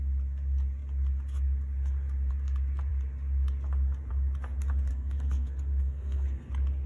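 Fingers pressing and smoothing small paper cut-outs onto a folded sheet of paper, giving scattered small paper clicks and taps. A steady low hum runs underneath and is the loudest thing.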